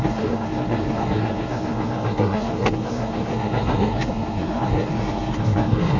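Running noise inside a moving electric train carriage: a steady low rumble of wheels on rails, with a few sharp clicks.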